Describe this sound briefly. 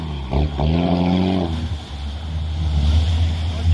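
Off-road 4x4 engine working hard while the vehicle churns through deep mud. The engine hums steadily.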